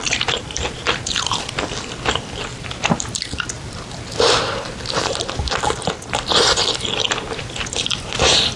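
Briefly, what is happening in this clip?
Close-miked eating of spicy braised chicken: wet chewing and biting with many irregular quick clicks, in dense clusters throughout.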